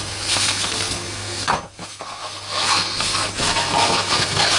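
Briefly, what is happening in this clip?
Hands working pizza dough on a floured counter: rubbing, patting and pressing the dough out in a round pizza pan.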